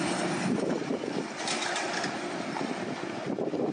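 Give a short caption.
Neoplan AN440LF-ETB electric trolleybus driving slowly around a curve. Its electric drive gives a steady hum over tyre and road noise.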